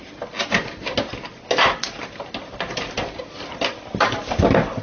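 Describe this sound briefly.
Irregular clicks, taps and light rattles of cables, plastic connectors and the sheet-metal chassis of a Dell OptiPlex small-form-factor PC, as the new power supply's CPU power plug is pushed in and its wires are routed along the case edge.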